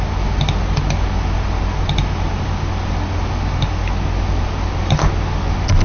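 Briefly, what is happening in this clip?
Computer keyboard keystrokes and mouse clicks while editing code: scattered light clicks.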